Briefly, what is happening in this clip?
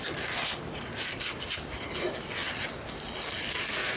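Dry tobacco leaves handled and pressed flat on a wooden table: faint, irregular rustles and crackles of the brittle leaf under the fingers.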